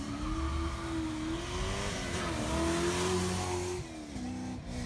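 Classic car's engine revving hard as it accelerates away, its pitch climbing and wavering with a loud exhaust rush that peaks about halfway through. About four seconds in the pitch drops sharply and settles to a lower steady note.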